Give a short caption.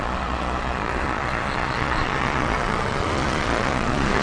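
Tobu Railway local electric multiple unit running along the track.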